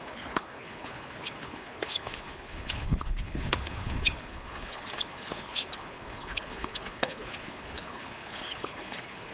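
Tennis ball being struck by rackets and bouncing on a hard court: scattered sharp pops with short high squeaks between them. A low rumble swells for about a second and a half about two and a half seconds in.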